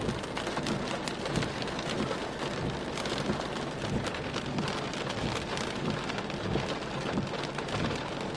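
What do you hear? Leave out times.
Heavy rain pelting a car's windshield and roof, heard from inside the car as a dense, steady patter of drops.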